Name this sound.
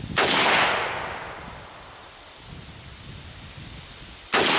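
rifle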